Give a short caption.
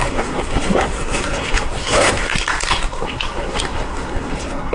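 Eating sounds: a large shrimp's shell cracking as it is pulled apart, and the meat bitten and chewed, with many sharp crackles and crunches.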